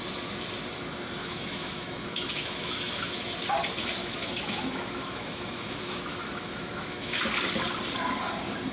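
Water running from a kitchen tap in two stretches, about two and a half seconds in and again near the end, over a steady background hiss, with a sharp knock about three and a half seconds in.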